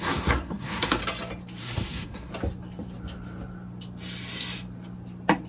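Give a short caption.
Steel wood-turning knife blade stroked back and forth on 1500-grit sandpaper over a glass plate.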